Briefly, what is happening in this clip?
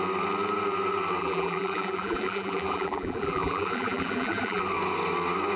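Tricopter's electric motors and propellers buzzing steadily, recorded on board, their pitch wavering up and down with throttle changes.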